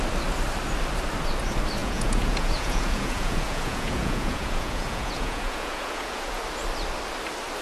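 Wind blowing over the microphone: a low rumble under a steady hiss, the rumble easing off about five and a half seconds in. A few faint, short high ticks sound through it.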